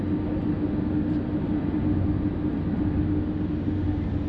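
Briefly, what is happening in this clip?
Steady mechanical drone with a constant low hum from the parked Airbus A300-600ST Beluga and the ground equipment around it as its upper cargo door is raised, with faint voices of ground crew over it.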